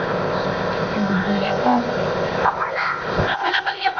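A small motor running with a steady hum and a constant low tone. Voices are heard over it in the second half.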